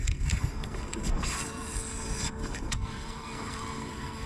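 Electric trolling motor humming steadily at one pitch, over a low rumble, with a few sharp clicks and knocks of rod and tackle handling.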